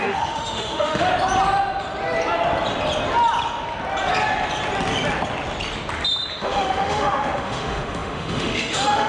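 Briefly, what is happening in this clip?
Live basketball game sound in a gymnasium hall: a ball bouncing on the hardwood floor and players' and bench voices calling out.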